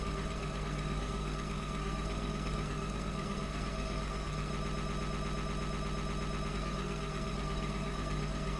Antalieptė, Lithuania, listening power station electromagnetic
the work of power engines recorded with electromagnetic listening antenna Priezor